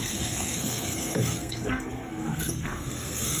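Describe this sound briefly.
Shower water running into a bathtub, a steady rushing spray, with a few knocks as the fixture is handled.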